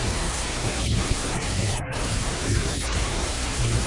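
Steady static hiss filling the recording across all pitches, with a low hum underneath.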